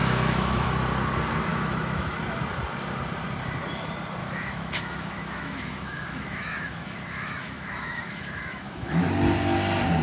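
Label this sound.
vehicle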